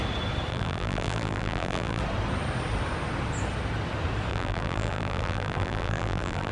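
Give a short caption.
Wind rumbling steadily on the microphone, with a few faint, short, high bird chirps now and then.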